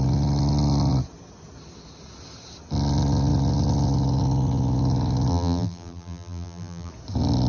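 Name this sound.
dog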